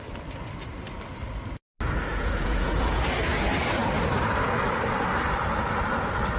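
Wind buffeting the microphone and road and traffic noise while riding a bicycle along a street. The sound cuts out for a moment about one and a half seconds in, then comes back louder with a heavier low rumble.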